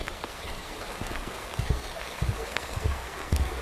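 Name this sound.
footsteps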